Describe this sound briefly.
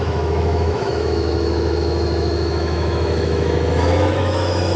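Mack dump truck's diesel engine running as the truck is driven, a steady low drone whose pitch rises and falls with the revs.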